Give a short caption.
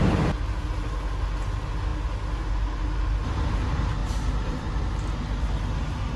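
Steady low rumble of a stationary diesel passenger train alongside the platform.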